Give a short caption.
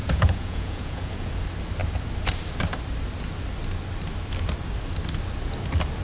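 Computer keyboard typing: scattered, irregular keystrokes, some in quick little runs.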